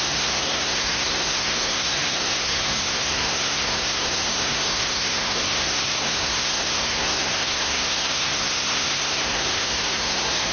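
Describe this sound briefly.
Loud, steady static hiss, strongest in the highs, with no other sound in it: the noise of a corrupted or dropped-out recording.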